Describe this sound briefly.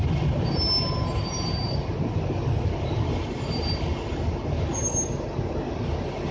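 Cabin noise of an RTS transit bus underway.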